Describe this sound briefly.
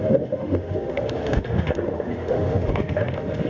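Scuba regulator breathing heard underwater.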